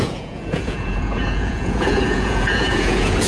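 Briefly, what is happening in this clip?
GO Transit commuter train passing: bi-level passenger coaches rolling by with wheels clacking over rail joints over a low diesel locomotive drone.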